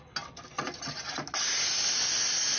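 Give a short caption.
Handheld electric marble-cutting circular saw with a diamond blade grinding through the edge of a marble slab, water fed onto the cut, making a steady, loud, high hiss.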